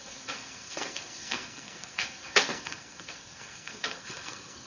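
A few scattered short knocks and clicks, the sharpest about two and a half seconds in.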